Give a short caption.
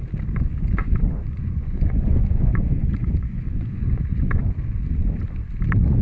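Wind buffeting an action camera's microphone over the rumble of a Scott Spark 10 full-suspension mountain bike rolling fast along a dirt singletrack, with scattered clicks and rattles from the bike.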